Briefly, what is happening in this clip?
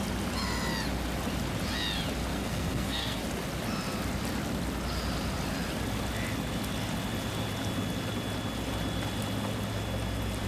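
Steady low hum of the K-13 motorboat's engine at slow harbour speed, with water washing along the hull.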